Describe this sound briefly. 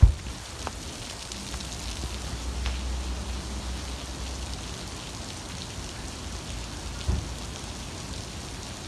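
Heavy rain pouring down steadily on pavement and parked cars.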